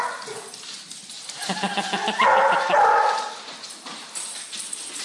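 A dog barking: a loud burst right at the start and a longer run of barks from about two to three seconds in.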